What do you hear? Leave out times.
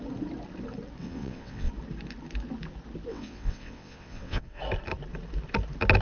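Scuba diver's breathing underwater.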